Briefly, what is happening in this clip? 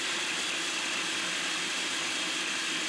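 Food processor motor grinding pecans.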